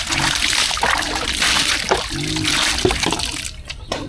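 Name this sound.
water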